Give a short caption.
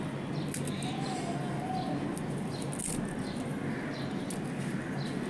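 Crisp fried amriti (urad-dal sweet soaked in sugar syrup) being broken apart by hand: faint crackling with three sharper cracks.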